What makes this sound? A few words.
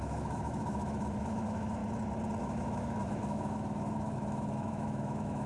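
truck engine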